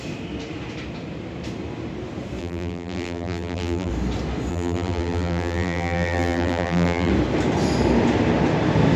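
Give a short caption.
Helsinki metro train running, heard from inside the car.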